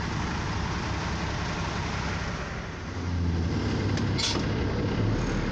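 Truck's engine running with road noise on a wet highway, heard from inside the cab; the deep engine hum grows louder about three seconds in. A short hiss comes about four and a half seconds in.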